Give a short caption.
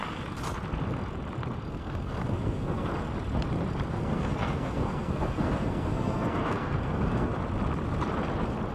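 Wind buffeting the microphone in a loud, steady rush during a fast mountain-bike descent, mixed with the tyres rolling over rocky dirt and a few sharp knocks and rattles from the bike.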